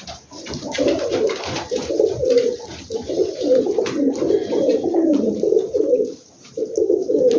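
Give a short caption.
Domestic pigeons cooing, many at once and overlapping, in bouts that swell and ease off, in a small brick-walled loft. A few brief sharp noises cut through the cooing.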